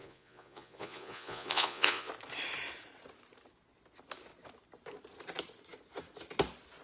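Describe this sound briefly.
Scissors cutting open a cardboard box: a run of irregular clicks and snips, with cardboard scraping and crinkling.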